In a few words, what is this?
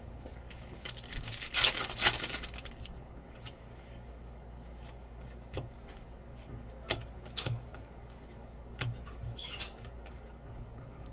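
trading cards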